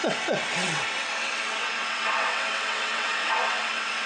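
Steady electric buzzing hum from the model train layout's operating lumber mill accessory. Two short sharp squeaks come in the first second.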